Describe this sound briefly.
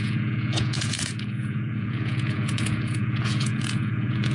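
Die-cut foam-board puzzle pieces being pressed out of their sheet: scattered sharp pops and snaps as pieces break free, with scraping as the sheet is handled, some in quick clusters. A steady low hum sits underneath.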